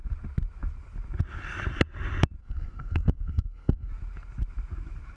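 Wind buffeting the microphone over a boat's low engine rumble on an open sportfishing deck, with scattered sharp clicks and knocks, likely rod or reel handling, and a short shout about one and a half to two and a half seconds in.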